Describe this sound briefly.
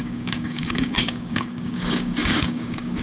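LEGO bricks and plates being handled and pressed together.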